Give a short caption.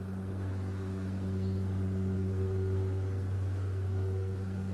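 Steady low hum with a few held tones and a faint hiss in a quiet room.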